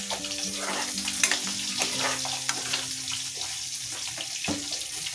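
Ground onion and garlic paste sizzling in hot oil in a steel wok, stirred with a metal spoon that scrapes and clicks against the pan now and then.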